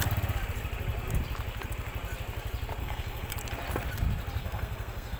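Honda motorcycle's engine running at low speed as the bike creeps across gravel: a steady low, rapidly pulsing rumble, with a few faint sharp clicks.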